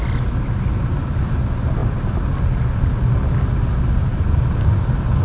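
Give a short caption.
Steady low rumble of distant highway traffic carrying across open water.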